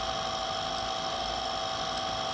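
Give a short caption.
Steady electrical hum and hiss with a few faint, constant high whining tones.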